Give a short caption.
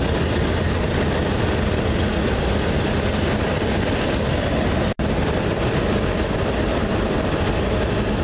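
Freight train rolling across a steel truss bridge with a steady rumble of cars.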